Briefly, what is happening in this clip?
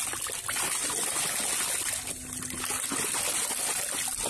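Water splashing and sloshing as a muddy plastic toy tank is plunged and scrubbed by hand in churning water, with a dense run of small splashes that dips briefly a few times.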